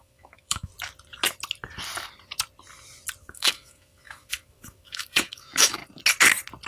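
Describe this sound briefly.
Close-up eating sounds of crispy fried chicken: crunchy bites and chewing come in several short bursts, with small wet mouth clicks between them.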